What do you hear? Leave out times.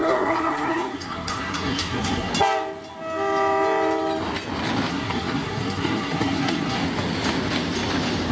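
Wisconsin Southern EMD E9A diesel locomotives sounding a multi-note air horn for a grade crossing.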